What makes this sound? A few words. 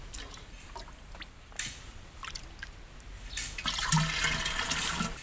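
pouring water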